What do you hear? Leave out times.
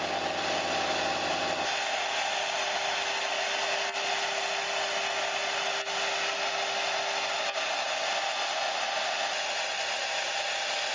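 Spindle of a 5-axis CNC router running steadily while a thin engraving bit mills a relief into a stone block: a steady high-pitched tone over an even hiss.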